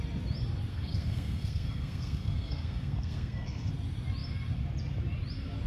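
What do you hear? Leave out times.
Outdoor ambience.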